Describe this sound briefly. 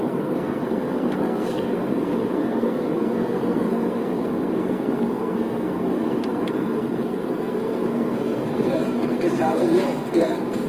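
Steady road and engine noise heard inside a moving car's cabin.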